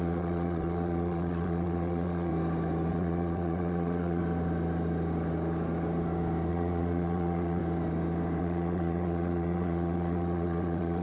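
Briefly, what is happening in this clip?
John Deere 1025R compact tractor's three-cylinder diesel engine running steadily at an even speed as the tractor drives, heard close up from the operator's seat.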